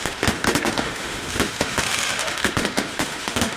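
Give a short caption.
Many fireworks going off at once.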